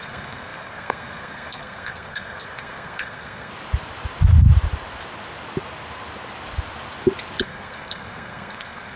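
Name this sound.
keyboard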